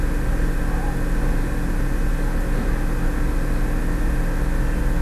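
Steady low hum with a hiss over it, unchanging throughout: background noise of the recording setup, with no distinct event.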